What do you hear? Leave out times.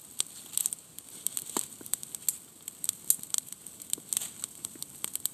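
Small campfire of hemlock twigs crackling with irregular sharp pops as fresh dry twigs catch and flare up.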